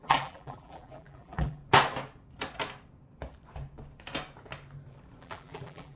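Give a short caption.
Hands unpacking and opening a hockey card box on a glass counter: irregular clicks, rustles and scrapes of packaging being handled.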